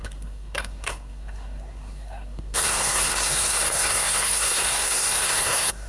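Chopped asparagus, onion and ricotta sizzling in a frying pan as they are stirred. A steady hiss starts suddenly about two and a half seconds in and cuts off near the end, after two light clicks about half a second in.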